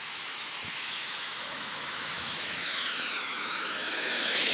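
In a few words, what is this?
passing vehicle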